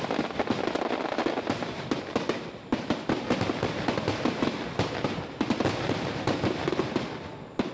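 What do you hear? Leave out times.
Aerial fireworks going off in a rapid, continuous barrage.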